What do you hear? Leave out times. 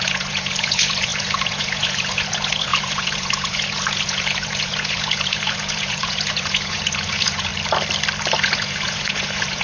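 Water trickling and splashing steadily at the surface of a koi pond, a continuous patter of fine droplets, over a low steady hum.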